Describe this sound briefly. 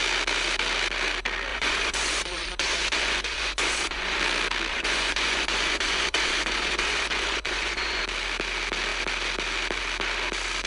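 Spirit box radio sweeping through AM stations: a steady rush of static chopped by rapid clicks as it jumps from station to station, with broken snatches of broadcast voice.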